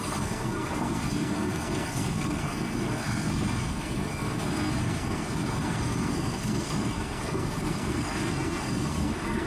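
Borehole drilling rig running steadily: a loud, continuous, deep mechanical rumble with a fast, rough texture that does not change.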